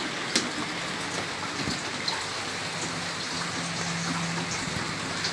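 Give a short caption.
Rain falling steadily on a paved courtyard.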